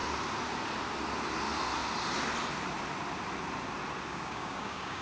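Several go-kart engines running on an indoor track, blending into a steady noisy drone that swells a little about two seconds in as karts pass closer.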